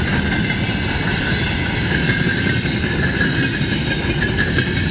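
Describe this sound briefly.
Wagons of a long freight train rolling past at speed: a continuous rumble of steel wheels on the rails with a steady high-pitched ring over it.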